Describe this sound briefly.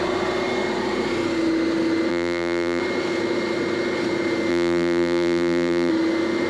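Wet-extraction vacuum running steadily, with a motor whine that dips slightly in pitch now and then as its nozzle sucks shampoo foam out of car floor carpet.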